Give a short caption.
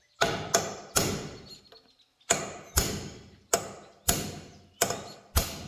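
Hammer blows on a steel punch, driving the rusted hinge pin out of a cast iron waffle iron.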